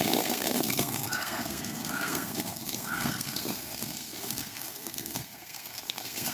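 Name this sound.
hose water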